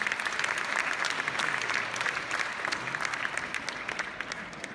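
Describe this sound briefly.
Audience applauding.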